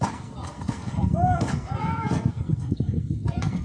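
Two short shouted calls, each rising and falling in pitch, about a second and a half and two seconds in, over a dense low rumble.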